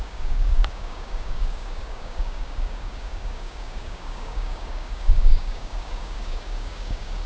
Trehörningsjö, bil - Distant car passing
A car is passing by far in the distant, maybe more than 5-6 km away. This recording is not so very good technically but wanted to include anyway because it makes a good example of that the car traffic is more or less always present even this far out in the woods. Recording made during soundwalk on World Listening Day, 18th july 2010.
Sweden